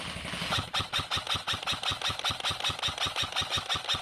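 Airsoft rifle firing a rapid, steady stream of shots, about six a second, starting just under a second in.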